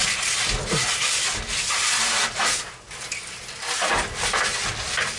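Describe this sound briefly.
A brush scrubbing the fins of an air conditioner's A-coil (evaporator coil), a run of quick, rough rubbing strokes with a couple of short pauses.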